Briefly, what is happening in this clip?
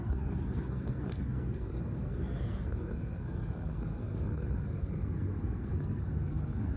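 Crickets trilling steadily, one continuous high note, over a faint low rumble.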